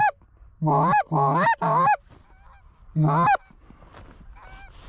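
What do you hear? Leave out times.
Canada goose call blown close by.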